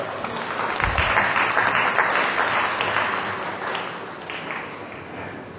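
Audience applauding: many hands clapping together, swelling about half a second in and fading away over the last couple of seconds.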